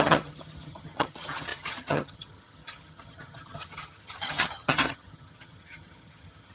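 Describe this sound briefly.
Several short, irregular bursts of handling noise.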